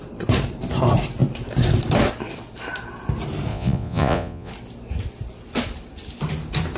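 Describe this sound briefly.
Large cardboard shipping box being moved, laid down and opened by hand: a string of knocks, thumps and cardboard scraping.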